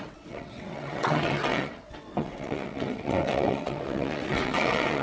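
Plastic gallon jugs of glue knocking and thumping against a tabletop as they are grabbed and moved, several separate sharp knocks.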